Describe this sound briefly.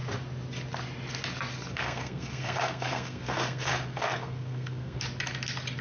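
Porter-Cable router being put back together by hand, its motor fitted into the base.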